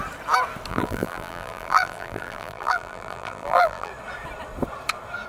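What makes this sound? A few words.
goose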